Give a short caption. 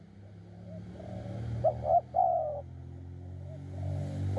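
Spotted doves cooing.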